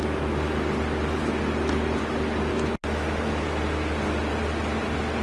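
A steady, low machine hum runs unchanged throughout, with the sound cutting out completely for a split second about halfway through.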